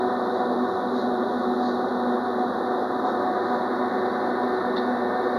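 Citadis Dualis tram-train running at a steady speed, heard from inside the driver's cab: an even rumble with a constant multi-tone hum and a few faint ticks.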